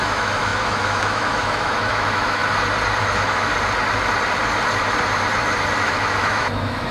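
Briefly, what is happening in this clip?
Metal lathe running with a steady motor hum while a cutting tool turns down a spinning metal workpiece, a continuous hiss of cutting over the hum.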